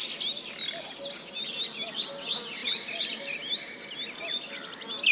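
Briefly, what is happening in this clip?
Insects trilling in a steady high-pitched chorus, with many short bird chirps and calls over it and a faint regular ticking lower down.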